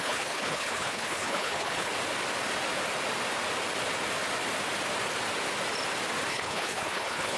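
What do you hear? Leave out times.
Waterfall: a steady, unbroken rush of falling water at an even level throughout.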